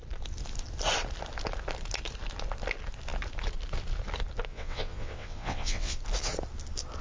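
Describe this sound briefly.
Close-miked eating sounds: biting into and chewing a soft, powder-dusted cream-filled cake, with irregular small crackles and clicks throughout. The clear plastic food gloves crinkle as her hands squeeze the cake.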